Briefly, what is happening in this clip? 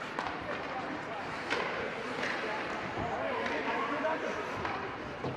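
Ice rink crowd during a youth hockey game.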